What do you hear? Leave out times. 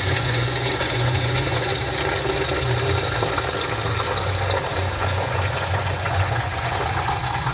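Water running from a solenoid valve into a plastic bottle, with a tone that rises in pitch as the bottle fills.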